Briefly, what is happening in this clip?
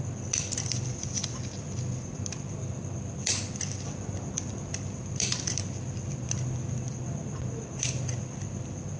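Small spring-loaded thread snips cutting through plastic drinking straws.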